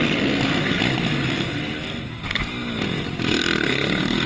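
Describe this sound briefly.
TM supermoto motorcycle engine running at low speed.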